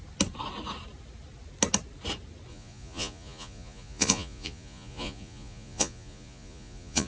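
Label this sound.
mouse clicks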